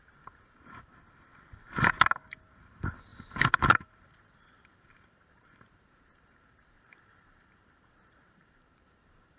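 Two short, loud bursts of knocks and rustling close to the microphone, about two and three and a half seconds in, while a spinning rod is cast and the reel worked. After that there is only a faint steady hum.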